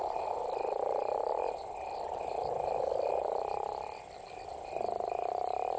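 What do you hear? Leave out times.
Male western leopard toads calling in a breeding chorus.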